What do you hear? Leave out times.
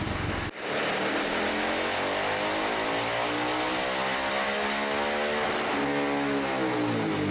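Husqvarna 701 Supermoto's single-cylinder engine running flat out on a dyno, breathing through a Tekmo header and an unbaffled Wings silencer.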